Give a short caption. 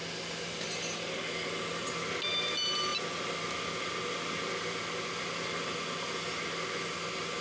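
Drill press motor running steadily while its bit drills out the rivets that hold the worn friction lining to a truck clutch disc, with a few short metallic clicks.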